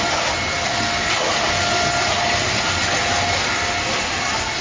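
Tap water running into a stainless steel kitchen sink while fresh greens are rinsed and handled under it, with a few sharp clicks near the start and about one and a half seconds in.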